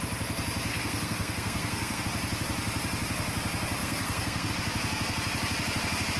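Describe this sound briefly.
Band sawmill running steadily, its blade sawing lengthwise through a sengon (albizia) log on the carriage: a constant machine hum under a strong high-pitched hiss.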